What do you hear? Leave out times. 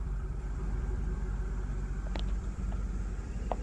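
2000 Chevrolet Corvette's 5.7-litre LS1 V8 idling steadily through an aftermarket Corsa exhaust, an even low rumble. A few faint clicks come and go over it.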